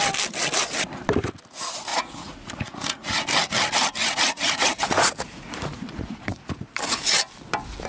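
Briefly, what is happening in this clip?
Hand saw cutting through a wooden log, with repeated rasping back-and-forth strokes.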